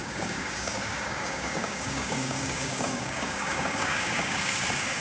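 Fiber laser cutter slicing through stainless steel sheet: the assist-gas jet from the cutting head gives a steady, loud hiss, with faint ticks among it.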